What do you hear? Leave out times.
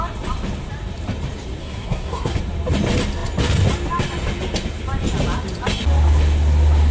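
Indian Railways passenger train rolling into a station, heard from the open coach door: wheels rumbling on the track with irregular clacks over rail joints and points.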